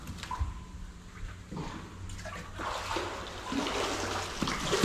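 Water splashing and sloshing against the side of a small boat, building up over the last few seconds to a sharp, loud splash and knock near the end.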